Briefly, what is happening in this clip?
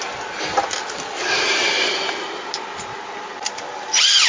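Cordless drill-driver motor whirring in short bursts.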